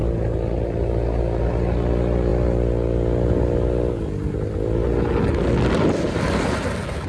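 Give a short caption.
Honda PCX 150 scooter's single-cylinder engine running at steady revs while riding, mixed with wind rushing over the microphone.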